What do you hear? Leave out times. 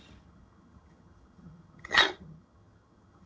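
Parts being handled at a workbench: faint rustling.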